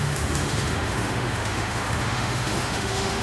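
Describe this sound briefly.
Water spray from a D&S IQ Express ST car wash hitting the car, sounding like steady rain on the body.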